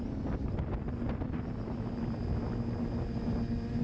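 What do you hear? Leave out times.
FPV drone's electric motors and propellers humming at a steady pitch in flight, heard from the onboard camera, with wind buffeting the microphone.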